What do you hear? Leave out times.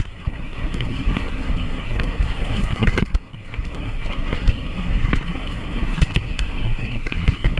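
Road bike ridden over a rough dirt and gravel lane, heard from a camera mounted on the bike: a steady rumble of tyres and frame with many rattling knocks over bumps.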